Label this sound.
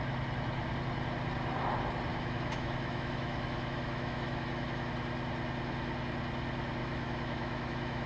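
car engine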